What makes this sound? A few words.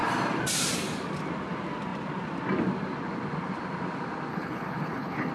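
hiss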